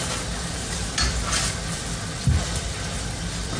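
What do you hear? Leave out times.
A spatula stirring and tossing chicken, onions and scallions in a stainless steel pan over frying heat.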